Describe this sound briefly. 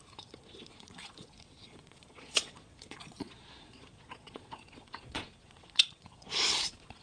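Close-miked eating of grilled chicken thigh off the bone: chewing, biting and small wet mouth clicks.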